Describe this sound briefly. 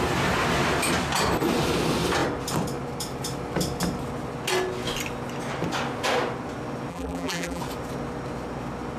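Kitchen work clatter: repeated sharp knocks and clinks of tools, pans or moulds being handled, with two longer stretches of steady hiss, over a faint steady machine hum.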